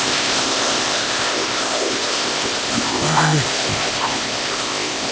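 A waterfall running: a steady, even rush of falling water.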